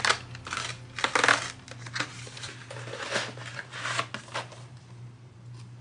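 Cardboard advent calendar being handled: a paper door flap pulled open and a small cardboard product box drawn out, a run of scraping, tapping and rustling for about five seconds, then quieter.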